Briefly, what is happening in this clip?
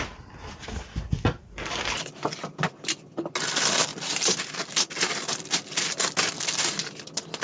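Clear plastic bags holding the yellow sprues of a plastic model kit being handled, crinkling and rustling, with the hard plastic parts rattling inside.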